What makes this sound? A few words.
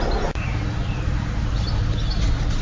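crow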